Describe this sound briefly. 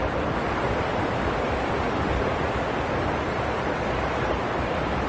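Shallow rocky stream flowing, a steady rush of water over stones.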